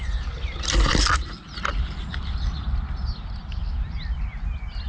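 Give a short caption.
Small warblers singing faintly in short, high chirps.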